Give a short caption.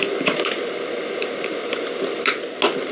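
Small screwdriver tip working at the Lomo LC-A's body: faint scattered clicks and scrapes.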